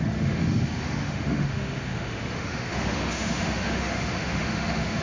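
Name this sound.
bus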